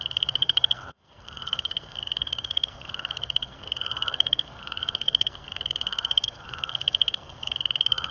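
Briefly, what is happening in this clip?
Frogs calling.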